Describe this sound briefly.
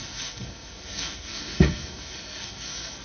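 Dry straw rustling and crackling as handfuls are pulled from a heap and tossed.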